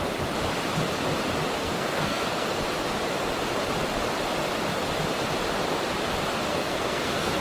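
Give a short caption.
Steady, even rushing of running water, with no distinct splashes or changes.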